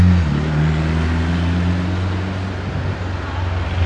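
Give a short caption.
Sports car engines at high revs.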